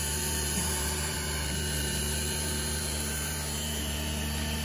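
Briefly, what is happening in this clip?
Taig CNC mill's spindle and 3/16-inch end mill running steadily, taking light finishing passes across the flat tops of an aluminium part.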